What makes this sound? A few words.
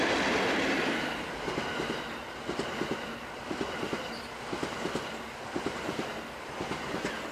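passenger train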